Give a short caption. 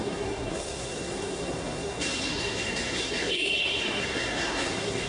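Steady machinery hum and hiss.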